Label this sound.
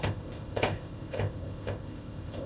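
clicks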